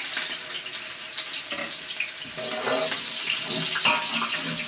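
Sliced onions sizzling in hot oil in a large aluminium pot, a steady hiss. From about halfway, a metal spatula clatters and scrapes against the pot as the onions are stirred.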